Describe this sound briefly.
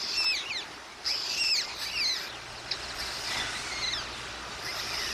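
Small songbirds chirping and singing, a steady run of short, high, quick chirps one after another with brief pauses.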